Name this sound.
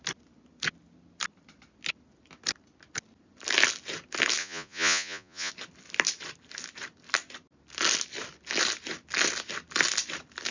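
slime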